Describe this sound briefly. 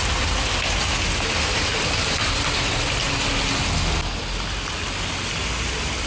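Steady rain falling on a wet street.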